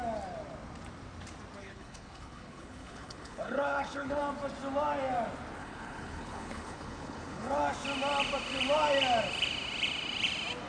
Embassy of the Russian Federation - "Stop Putin, Stop the War!" 4